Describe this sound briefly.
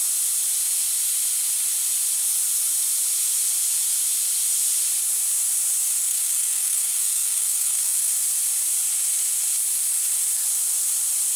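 Fiber laser cutting machine running with a steady, unchanging high-pitched hiss.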